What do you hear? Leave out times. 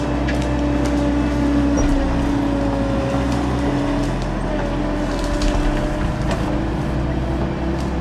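Compact skid-steer loader's engine running steadily under load.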